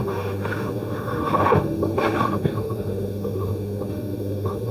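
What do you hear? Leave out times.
Electric potter's wheel running with a steady low hum.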